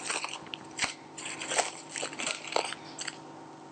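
Plastic cling film crinkling and crackling as it is peeled by hand off a ball of dough, in irregular bursts with a short lull near the end.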